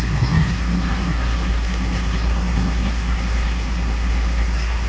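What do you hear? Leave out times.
Maruti Gypsy 4x4 engine idling steadily, a constant low hum with a deep rumble under it.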